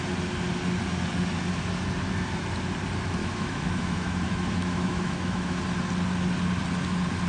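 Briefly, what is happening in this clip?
Kubota combine harvester's diesel engine running steadily at working speed, a constant hum with a strong low tone.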